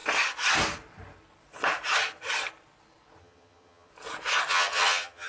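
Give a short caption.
Cleaver slicing through raw chicken breast onto a plastic cutting board: short rasping strokes in runs of two to four, with pauses between.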